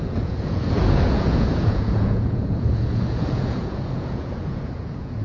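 Ocean surf: a wave breaks and washes in, loudest about half a second in, then eases off, with wind buffeting the microphone. A low steady hum sits underneath from about one and a half seconds in.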